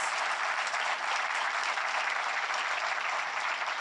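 Audience applauding, a steady dense patter of many hands clapping.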